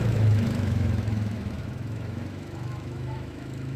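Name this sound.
quad bike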